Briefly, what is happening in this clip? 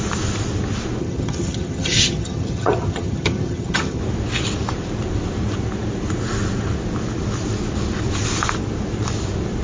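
Paper handling: rustles and scrapes as a notebook is opened and its pages smoothed flat by hand.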